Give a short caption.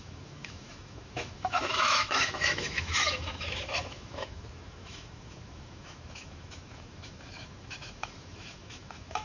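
Permanent marker writing on a stainless steel sheet, faint short squeaking strokes, with a few louder clicks and handling knocks.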